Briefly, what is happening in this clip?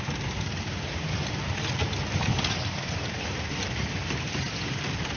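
A 4×4 jeep's engine running steadily, heard from inside the cab, with irregular knocks and rattles as the jeep jolts over a rough, stony dirt track.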